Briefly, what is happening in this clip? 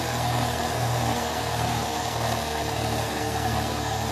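A small 3 V DC motor spinning the 3D-printed generator's flywheel: a steady hum with a constant whine.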